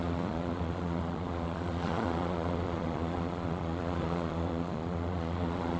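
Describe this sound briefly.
Steady wash of sea water and wind on the microphone, with a low steady hum underneath.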